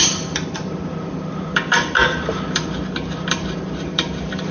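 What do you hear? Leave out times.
Scattered small metallic clicks and clinks as a Phillips screwdriver works the screws out of a KitchenAid stand mixer's steel bowl clamping plate and the loosened screws are handled, over a faint steady hum.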